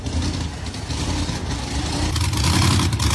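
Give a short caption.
A Caterpillar-diesel-powered rat rod runs steadily under load as it drives, its engine a loud, even drone. After a brief break, a supercharged hot rod engine revs up and down, with a loud hiss as the car spins its rear tyre in a smoky burnout.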